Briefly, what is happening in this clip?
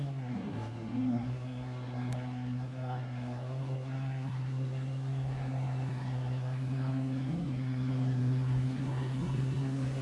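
Dodge Ram pickup's Cummins straight-six diesel pulling a weight-transfer sled at full throttle.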